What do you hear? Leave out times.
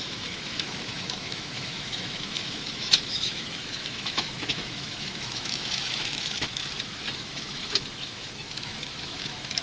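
N scale auto-rack and hi-cube freight cars rolling past on a curve. Their small metal wheels make a steady light rattle on the track, broken by irregular sharp clicks.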